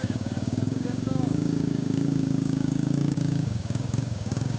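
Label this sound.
motorcycle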